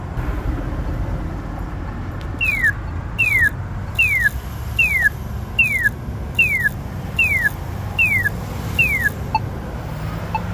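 Polara iNS accessible pedestrian signal push button sounding its walk indication: nine identical falling chirps, evenly spaced a little under a second apart, beginning about two and a half seconds in, over steady traffic noise. Two faint ticks follow near the end.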